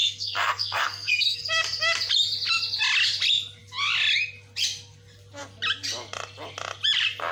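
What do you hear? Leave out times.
Javan myna (jalak kebo) singing in a fast, chattering stream of chirps, whistles and squawks.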